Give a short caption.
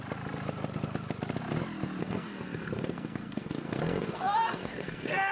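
Trials motorcycle engine running and blipped over rocky woodland ground, its note rising and falling.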